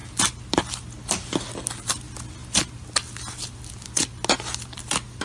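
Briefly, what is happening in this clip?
White slime with yellow clay worked into it, pressed and kneaded by hand, giving many sharp, irregular clicks and pops.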